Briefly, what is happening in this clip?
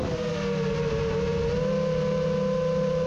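FPV quadcopter's motors and propellers whining.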